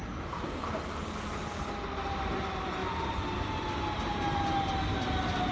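Red DB regional electric multiple unit pulling into the station and braking. Its electric drive gives a whine that falls slowly in pitch over the second half, over a steady rumble of wheels on the rails.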